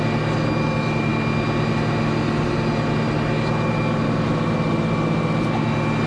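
Sawmill machinery running steadily between cuts: a low, even engine hum with a thin steady high whine over it.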